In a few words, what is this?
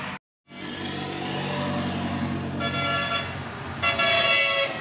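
vehicle horn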